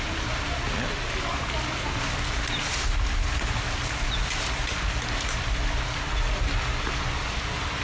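Steady outdoor background hiss, with a few faint clicks and low rumbles as the handheld action camera is moved around.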